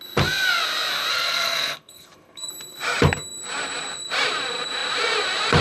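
Cordless drill/driver running in two bursts of a second or more each, with a steady high whine. There are sharp clicks as it starts, a little after three seconds, and near the end.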